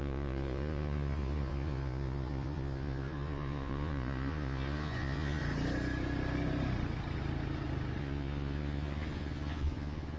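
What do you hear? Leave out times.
A motor vehicle's engine running steadily while driving, its note shifting in pitch several times.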